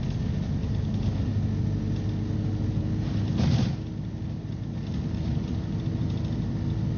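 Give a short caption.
Wright StreetLite Max micro-hybrid single-deck bus under way, heard from inside: steady engine and driveline drone whose tones drift in pitch. A few knocks and rattles come through.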